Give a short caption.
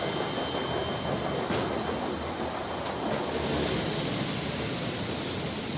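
A loaded cargo pallet rolling on the roller conveyor floor of a C-17 Globemaster III's cargo bay as it is pushed by hand: a steady rumble.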